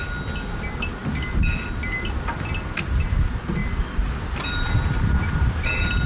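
Wind chimes ringing, several clear tones each held for a second or two, over a low wind rumble on the microphone.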